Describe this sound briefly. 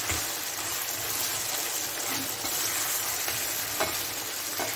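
Mutton pieces sizzling as they fry in oil in a non-stick pan, stirred and turned with a spatula that scrapes and lightly knocks against the pan.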